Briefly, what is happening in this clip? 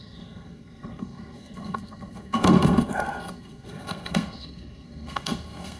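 Handling noise from wires being pushed into a plastic trolling motor head housing.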